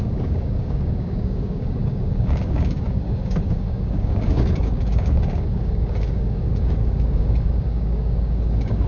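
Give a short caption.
Car driving over a rutted, snow-covered road: a steady low rumble of engine and tyres.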